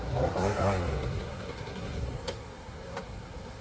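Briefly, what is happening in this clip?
An engine running steadily at idle.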